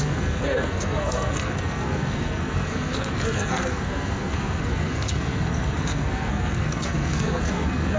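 Steady street traffic rumble with faint background voices and a few faint clicks scattered through it.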